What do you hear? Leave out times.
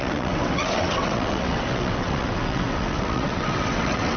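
Diesel engines of heavy container tractor-trailers, a UD and a Hino 500, running as they drive past one after another in road traffic.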